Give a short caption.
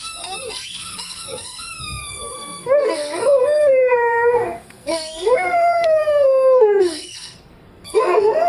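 Rhodesian Ridgeback puppy howling again and again, long wails that slide down in pitch, over rapid trains of high squeaks from a rubber squeaky chicken toy worked in his mouth.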